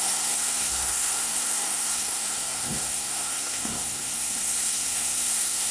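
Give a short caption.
Banana pancake batter sizzling steadily in a hot buttered non-stick frying pan.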